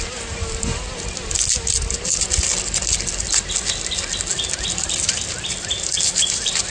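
Honey bees buzzing faintly around an open hive, with one steady hum fading out after a couple of seconds, over a low uneven rumble. There are a few light clicks, and faint high chirps come later.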